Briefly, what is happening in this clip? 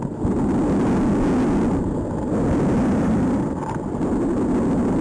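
Wind rushing over a helmet-mounted camera's microphone during a snowboard run, with the board scraping over the snow.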